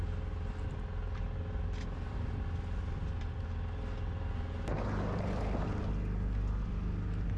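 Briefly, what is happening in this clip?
Small sailboat's outboard motor running steadily under way.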